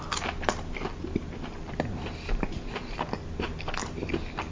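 Close-up chewing of a battered, deep-fried mussel, the crisp batter crunching in irregular bites.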